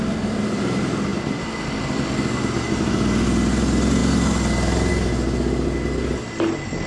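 A racing kart engine running near idle. It starts abruptly, is fullest through the middle, eases about six and a half seconds in, and a single sharp click comes just after.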